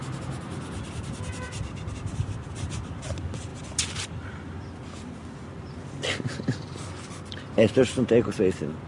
Kosancicev venac, Belgrade - Crtac (Artist)
14 June 2011, 15:23